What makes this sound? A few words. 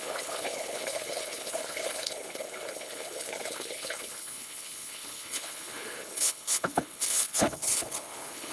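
pouring water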